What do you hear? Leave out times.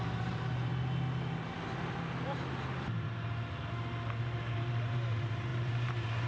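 1947 Tatra 87's air-cooled overhead-cam V8 running.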